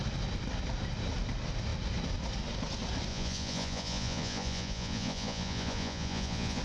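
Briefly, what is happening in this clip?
An Irish Rail 071 class diesel-electric locomotive (EMD 12-cylinder two-stroke engine) runs through hauling a container freight train.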